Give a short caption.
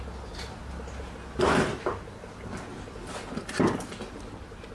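Handling noise.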